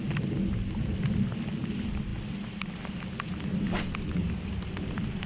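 Rain falling, with scattered sharp ticks of drops striking close to the microphone over a steady low rumble.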